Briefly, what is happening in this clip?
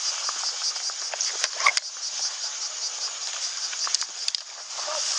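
Steady high-pitched insect chorus, with rustling of tall grass and scattered sharp clicks as a player pushes along a grassy path.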